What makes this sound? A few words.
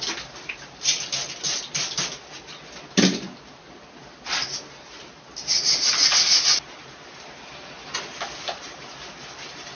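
broom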